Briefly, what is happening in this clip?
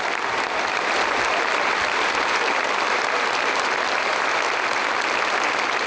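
A large concert-hall audience applauding steadily, a dense mass of many hands clapping.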